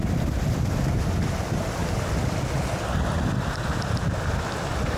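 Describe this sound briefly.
Wind gusting on the microphone as an uneven low rumble, over a steady rush of water from surf breaking on a rocky shore and a waterfall.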